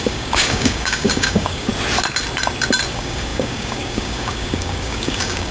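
A dog's metal collar ID tags clinking in quick, irregular jingles as the dog shakes and tears at a stuffed toy. The jingling is busiest in the first three seconds and thins out after that.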